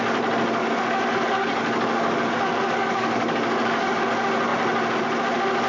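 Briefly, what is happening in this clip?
Giddings & Lewis horizontal boring mill running steadily while an end mill side-cuts the face of a cast-iron shaper casting: a constant machine hum with a steady pitched whine from the spindle drive and cut.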